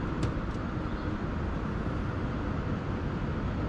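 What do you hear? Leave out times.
Steady rumble of road traffic heard in the open air.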